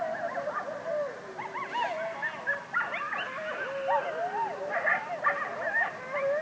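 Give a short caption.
A pack of coyotes howling and yelping together, many wavering voices overlapping at once.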